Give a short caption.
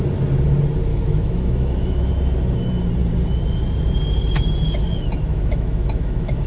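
In-cabin low rumble of a Ford Ranger's 2.2-litre diesel engine and drivetrain while driving slowly in traffic, swelling and easing a few times with the throttle. The engine is running after its cracked turbo intake hose was replaced, with no check-engine light.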